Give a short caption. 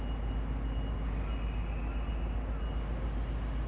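Steady low rumble of large idling diesel machinery.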